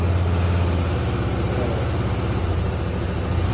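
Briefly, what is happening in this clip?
Honda CBX250 Twister's single-cylinder four-stroke engine running at a fast idle on partial choke as it warms up from a cold start. It runs steadily.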